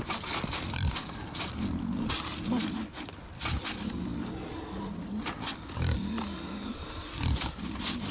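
Kunekune pig grunting again and again as it walks, short low grunts every second or so, with footsteps crunching over gravel and dry leaves.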